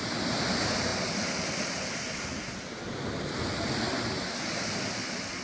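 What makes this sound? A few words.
ocean waves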